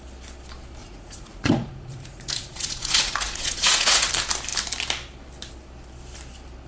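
Foil trading-card pack wrappers crinkling and tearing as packs are ripped open by hand, in several short rustling bursts with brief pauses between them. A sharp knock about one and a half seconds in is the loudest moment.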